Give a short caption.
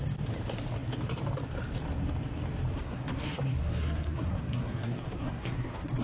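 Pigeons pecking pearl millet off a cement floor: a faint, irregular patter of small beak taps, over a low steady rumble.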